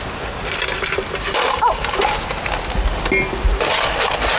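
A heap of scorpions tipped from one aluminium bowl into a larger aluminium basin and stirred with tongs: irregular rustling and scraping with clinks of metal on metal.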